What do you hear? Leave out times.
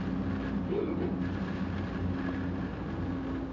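Steady low drone of a cargo ship's engine and machinery under a loud, even rush of storm wind.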